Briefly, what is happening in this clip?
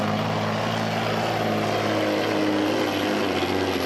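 Semi truck's diesel engine running hard under full load as it drags a weight-transfer sled, with a steady high whistle over the engine note.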